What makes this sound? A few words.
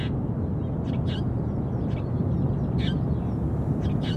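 birds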